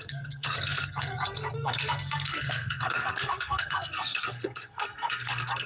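Chickens pecking feed from a steel bowl: quick, irregular ticks of beaks on metal and concrete, with a few soft clucks, over a steady low hum.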